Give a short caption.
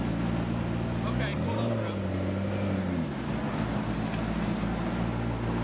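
Supercar engines: revs rise and fall a few times.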